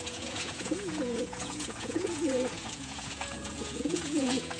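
Domestic racing pigeons cooing while crowding together to feed, with three low warbling coos and wings flapping and clattering among the flock.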